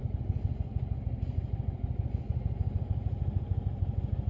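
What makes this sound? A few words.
motorcycle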